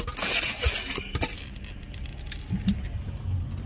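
Close-up eating sounds: a few light clicks and a short rustle in the first second and a half as chicken thigh bites and their container are handled, then quieter chewing.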